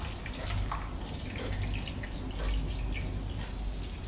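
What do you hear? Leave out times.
Chicken pieces frying in hot oil in a pan: a steady sizzle with scattered crackles, and a few light clicks from the slotted spoon.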